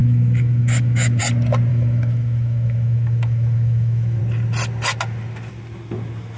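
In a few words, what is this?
car engine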